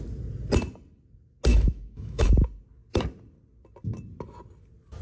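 Heavy cleaver blows on a wooden chopping board, about four loud thuds a second or less apart, smashing lemongrass stalks and galangal, then a few lighter knocks near the end.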